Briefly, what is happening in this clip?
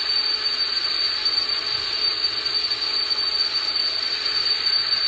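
Model train running on a wall-mounted shelf track.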